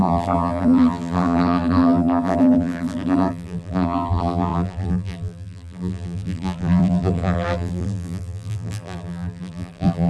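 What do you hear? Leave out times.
Lions and a Cape buffalo calling during a kill.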